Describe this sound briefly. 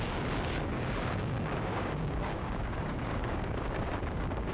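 Wind buffeting the microphone of a vehicle moving at speed, a steady rushing roar over the low rumble of engine and tyres on the road.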